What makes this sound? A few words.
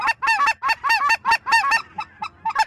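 geese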